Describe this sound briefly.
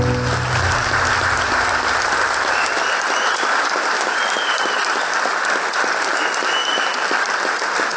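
Large audience applauding in a hall.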